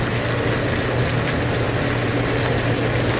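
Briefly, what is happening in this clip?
Sliced sweet potatoes with butter and brown sugar sizzling steadily in a frying pan on a gas stove, with faint fine crackles and a low steady hum underneath.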